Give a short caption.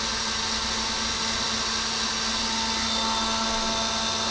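Cordless drill with a 3/16-inch bit boring a hole in drywall for a drywall anchor.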